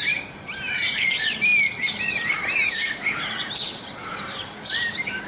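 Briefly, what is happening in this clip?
Garden songbirds chirping and singing, many short calls and warbled phrases overlapping.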